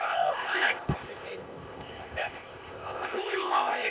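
Players and spectators shouting and calling across an open football pitch. There is one sharp knock about a second in, a ball being kicked.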